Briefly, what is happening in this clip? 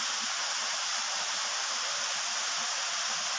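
Waterfall pouring: a steady, even rush of falling water that does not change.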